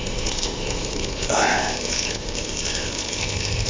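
Fishing reel clicking rapidly in spurts as a hooked bass is reeled in.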